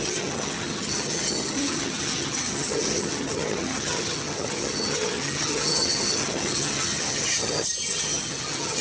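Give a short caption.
Freight cars rolling past close by: a steady rumble of steel wheels on rail, with a thin, high wheel squeal over it.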